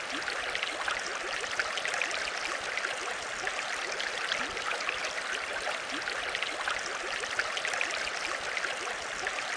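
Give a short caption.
Aquarium bubbling: a steady stream of small bubbles in water, many tiny pops over an even fizz.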